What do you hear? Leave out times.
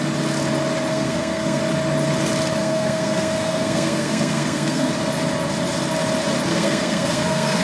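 Ropa EuroTiger self-propelled beet harvester at work lifting fodder beet: its diesel engine and lifting and cleaning machinery run as a steady drone with a constant mid-pitched whine, growing louder as the machine draws closer.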